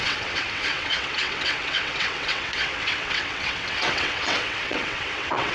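Cabbage, meat and bell pepper cooking in a frying pan, sizzling softly with faint crackles. A few sharper clicks come past the middle; the loudest is a little over four and a half seconds in.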